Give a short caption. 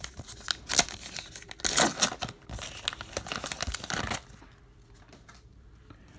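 Wrapper of a 2019 Topps Gypsy Queen baseball card pack being torn open by hand.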